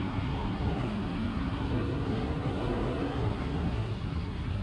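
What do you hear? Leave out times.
Heavy ocean surf breaking and washing up a sandy beach, with strong wind rumble on the microphone.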